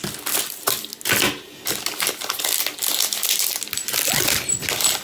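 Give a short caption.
Plastic snack wrappers crinkling and rustling as packets are handled and shuffled around inside a cardboard box, with irregular sharp crackles.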